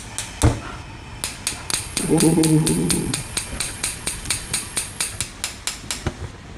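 Gas stove burner's spark igniter clicking in a fast, even series, about four clicks a second, as the burner is lit under a pot, with a single heavier knock about half a second in.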